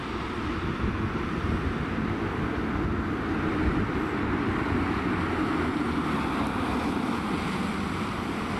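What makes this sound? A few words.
ambulance siren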